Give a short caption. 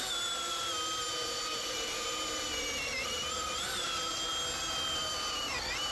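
Milwaukee M18 dual-battery chainsaw running a .325 Frostbite chain through hardwood, its electric motor whine sagging in pitch as the chain bites and picking back up. The trigger is let off and squeezed again several times, leaving short breaks in the sound.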